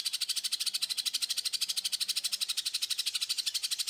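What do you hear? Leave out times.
Male green leafbird (cucak ijo) singing: a few whistled notes.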